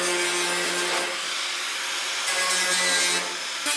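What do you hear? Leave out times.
Angle grinder with a thin cut-off disc cutting into the sheet-metal body panel of a 1936 Terraplane coupe.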